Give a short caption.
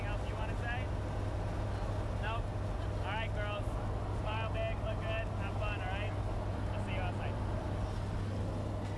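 Loud, steady drone of a skydiving jump plane's engines heard inside the cabin during the climb.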